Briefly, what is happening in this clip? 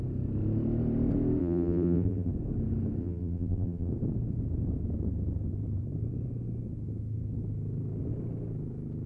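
Honda Africa Twin XRV750's V-twin engine running at road speed, its pitch rising and falling with the throttle.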